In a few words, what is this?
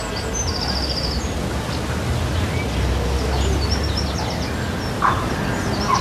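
birds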